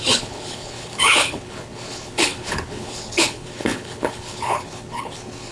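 Pages of a paper colouring book being turned by hand, a series of short rustles and flaps about once a second, with a few short whines in between near the end.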